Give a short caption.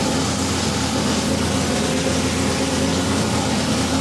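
Freshly rebuilt Ford engine, fed by carburettors with open velocity stacks, running steadily on its first start-up.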